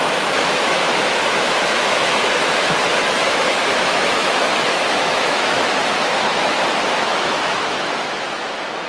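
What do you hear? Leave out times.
River Avon running high, a steady rush of fast water over rocks and stones.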